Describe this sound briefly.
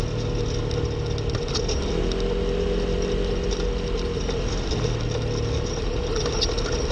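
Polaris RZR RS1's 999 cc twin-cylinder engine under way.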